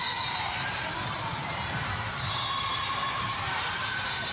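Indoor volleyball play: sharp ball hits and short high squeaks over a steady murmur of voices from a busy gym.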